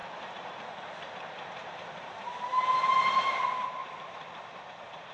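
A narrow-gauge steam locomotive's whistle gives one blast of just over a second, about two and a half seconds in, over the steady noise of the train running.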